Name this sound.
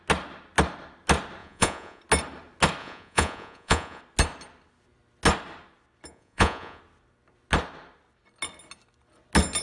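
hammer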